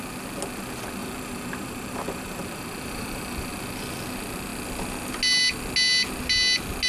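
APC RS 1500 UPS alarm beeping four times in quick succession near the end, short high-pitched beeps about half a second apart: the warning that the UPS is running on battery power. Before the beeps there is only a faint steady hum and a few small clicks.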